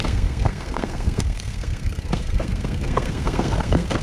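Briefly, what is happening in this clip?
Mountain bike riding down a rough, stony singletrack: a heavy rumble of wind on the microphone, with tyres crunching over the ground and the bike rattling and clicking over bumps.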